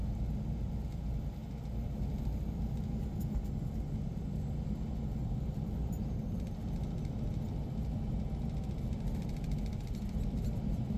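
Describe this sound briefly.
Semi-truck's diesel engine running steadily with low road rumble, heard from inside the cab while hauling a heavy 43,000-pound trailer load.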